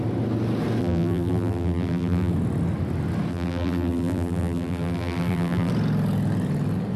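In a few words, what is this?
motorcycle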